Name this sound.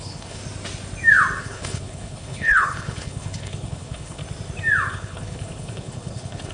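animal call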